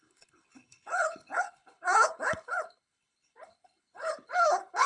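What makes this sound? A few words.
puppy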